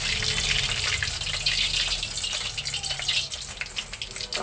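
Hot oil sizzling and crackling in a wok of frying chicken, over the steady low rush of an open gas burner flame.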